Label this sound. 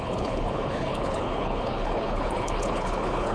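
water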